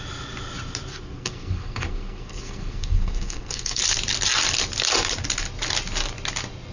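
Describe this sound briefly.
A foil trading-card pack being torn open.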